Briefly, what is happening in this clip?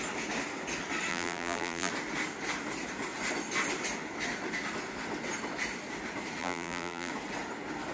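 Train running on the railway line: a steady rail rumble with a dense patter of clicks.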